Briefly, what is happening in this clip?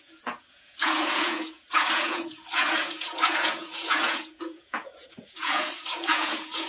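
Hand milking of a cow into a steel pail.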